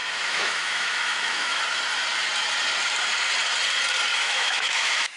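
OO-gauge model train, a Rosie locomotive hauling a Spiteful brake van, running past close by: an even whir of the loco's motor and gearing with the wheels clicking over the rail joints. It cuts off suddenly about four and a half seconds in, leaving a faint hiss.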